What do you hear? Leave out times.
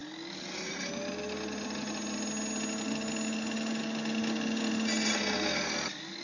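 Electric bench tile saw starting up and spinning up to speed.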